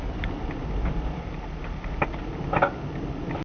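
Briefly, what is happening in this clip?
Low rumble of tyres and road noise inside the cabin of a Toyota Prius running on battery power alone, with no engine running, slowly easing off.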